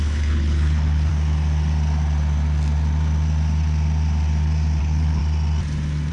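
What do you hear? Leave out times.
Volvo EC35C mini excavator's diesel engine running steadily while driving a hydraulic RUT brush mower, with a thin steady whine over the low engine hum and scattered crackles of grass and brush being cut.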